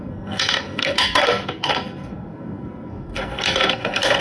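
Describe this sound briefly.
Coins dropped one at a time into the top of a wooden toy piggy bank, clicking and clattering down its wooden ledges.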